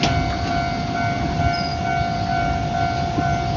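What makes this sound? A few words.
crossing bell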